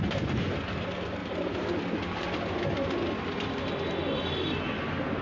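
A flock of domestic pigeons cooing together, a steady low murmur of many overlapping coos.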